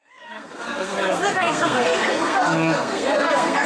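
Indistinct chatter of several people talking at once in a room, fading in about half a second in.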